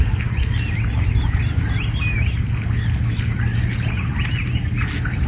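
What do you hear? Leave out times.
Small birds chirping and calling, many short rising and falling notes that overlap one another, over a steady low rumble.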